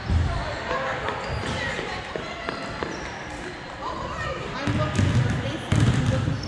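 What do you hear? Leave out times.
Indoor soccer game in a large hall: players' voices calling out across the pitch, with sharp thuds of the ball being kicked and striking the boards now and then.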